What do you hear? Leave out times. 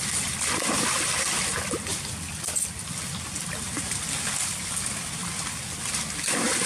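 Macaques splashing in river water as they jump in and swim: several sudden splashes.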